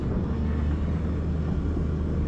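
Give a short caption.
Volvo EC220DL excavator's diesel engine and hydraulics running steadily under load as its stick rake drags through the soil.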